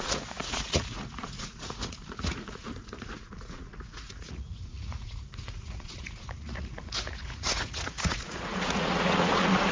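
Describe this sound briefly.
Footsteps on a leaf-covered forest trail, with short scattered crunches.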